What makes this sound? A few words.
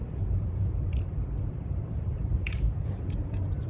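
handling noise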